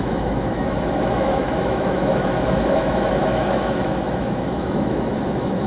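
Steady mechanical running noise heard from inside a car's cabin, swelling a little around the middle.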